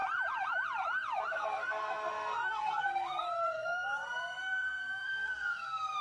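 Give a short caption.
Several emergency-vehicle sirens from police cars and fire engines sounding at once.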